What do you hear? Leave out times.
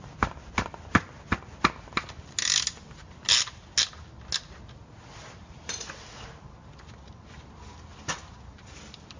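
Sharp metallic clicks in irregular runs, with a couple of short scrapes, from a wrench unscrewing the oil drain plug on the engine's oil pan.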